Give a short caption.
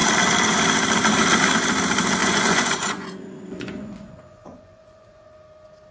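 Wood lathe motor humming as it spins a knotty, bark-covered wood blank.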